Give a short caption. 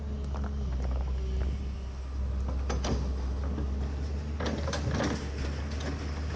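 Excavator's diesel engine working under load.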